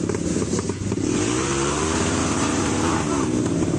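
Dirt bike engines running, with one revving up and falling back in pitch about halfway through.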